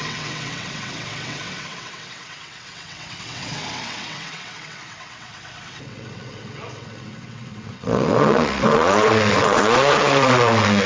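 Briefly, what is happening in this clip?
Ford Sierra's 2.9-litre 24-valve Cosworth V6 with a Holset HX40 turbo, idling and revved hard.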